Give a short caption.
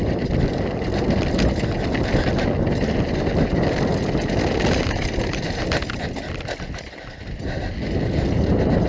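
Wind rushing over a helmet-mounted camera's microphone as a downhill mountain bike rides fast over a dirt trail, with tyre noise and the bike rattling over bumps.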